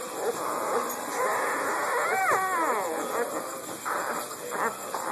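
Five-day-old German Shepherd puppies whimpering and squeaking faintly. One clear squeal slides down in pitch a little over two seconds in, and a shorter one comes at the very end.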